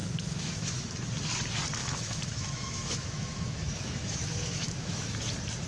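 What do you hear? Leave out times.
A steady low rumble.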